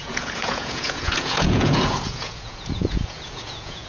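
A single loud thump partway through that dies away within about half a second, followed by a couple of softer knocks.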